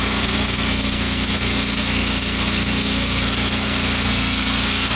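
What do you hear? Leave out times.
Pressure washer jet hissing steadily as it blasts dirt off an old pickup truck's painted hood and grille, over a steady low hum.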